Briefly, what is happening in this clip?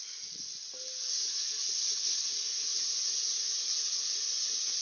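Hissing and sizzling of food cooking in a pot over a wood fire.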